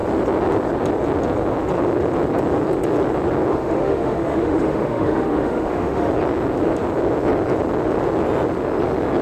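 Steady road and engine noise of a car driving, heard inside its cabin.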